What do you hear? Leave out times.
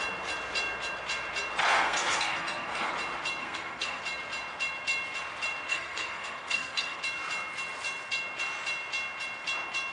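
Freight train passing through a grade crossing: the trailing diesel locomotives.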